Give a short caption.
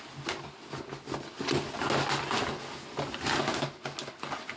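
Plastic Blu-ray cases being handled and one drawn out: irregular clicks and clacks with some rustling.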